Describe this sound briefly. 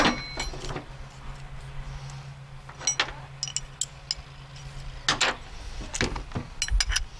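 Metal parts of the sawmill's track feet (threaded rods, round foot plates, nuts) clinking and knocking sharply against each other and the table as they are handled and fitted together.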